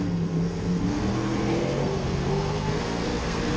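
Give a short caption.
Small-block V8 of a dirt-track modified race car heard onboard at racing speed, its pitch climbing on three long pulls down the straightaways and dropping briefly as the driver lifts off the throttle for the turns.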